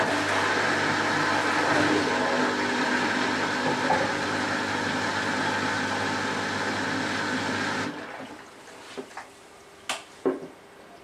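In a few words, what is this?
washing machine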